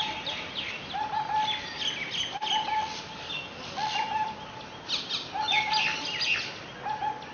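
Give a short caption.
Forest birds calling.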